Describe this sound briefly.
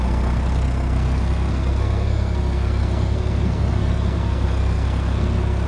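John Deere 5310 tractor's three-cylinder diesel engine running steadily under load, pulling a two-bottom reversible mouldboard plough through wet soil.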